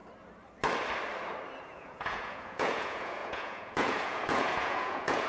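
Aerial fireworks going off: about seven sharp bangs at irregular intervals, starting about half a second in, each trailing off in a fading echo.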